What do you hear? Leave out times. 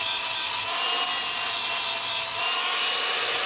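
Cordless Milwaukee M18 angle grinder running with a steady high whine as its wheel grinds the carbide teeth on a stump grinder's cutter wheel, sharpening them.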